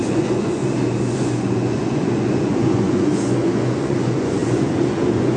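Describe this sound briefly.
R142 subway train running past the platform.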